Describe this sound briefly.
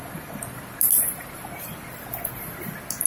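Steel surgical instruments, hemostats and forceps, giving short, sharp clicks and clinks at irregular intervals as they are handled and locked.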